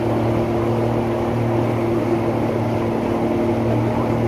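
Motorboat engine running steadily at speed while towing an inner tube, a constant hum over the rush of water.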